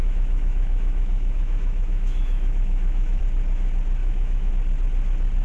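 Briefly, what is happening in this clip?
Steady low drone of a ship's diesel engines heard on deck, with a fast, even throb.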